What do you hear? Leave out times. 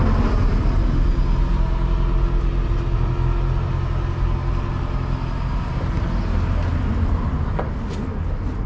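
Road traffic.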